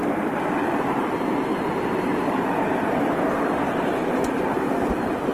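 Steady rumble of NSW 36 class steam locomotive 3642 and its train running, with no separate exhaust beats standing out. A brief low thump comes about four and a half seconds in.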